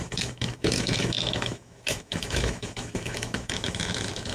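Small clicks, taps and scrapes of plastic camera parts being handled and pried at, with one sharp click about two seconds in, as the Sony DSC-F717's sticky, deteriorating rubber viewfinder eyecup is pulled off.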